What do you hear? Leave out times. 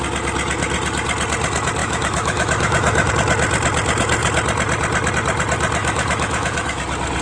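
YaMZ-238 V8 diesel engine, out of its vehicle, idling with a dense, even beat of firing pulses.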